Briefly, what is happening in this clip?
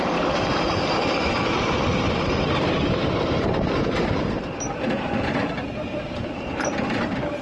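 Electric E-Z-GO golf cart driving over rough grass.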